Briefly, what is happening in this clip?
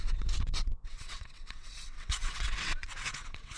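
Scraping, rubbing handling noise on a camera's built-in microphone carried by a running person, with wind buffeting the microphone.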